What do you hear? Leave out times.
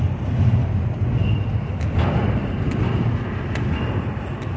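Double-stack container train cars rolling past.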